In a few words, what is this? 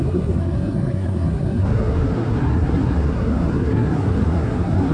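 airliner cabin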